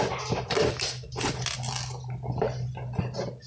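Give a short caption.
Pink slime being squeezed, stretched and folded by hand, giving irregular wet squishes and sharp pops.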